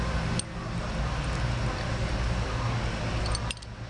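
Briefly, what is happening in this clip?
Light metallic clinks of a steel nut and wrench being handled, over a steady low workshop hum.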